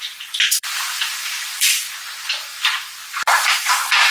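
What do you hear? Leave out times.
Green chili pepper stems being snapped off by hand.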